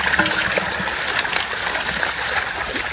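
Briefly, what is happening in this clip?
Continuous dense splashing and spattering of a mass of live fish thrashing in a seine net drawn tight in shallow water, with hands scooping fish into a clay pot.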